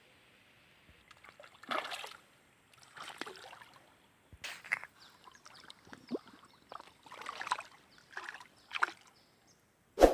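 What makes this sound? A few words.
otter splashing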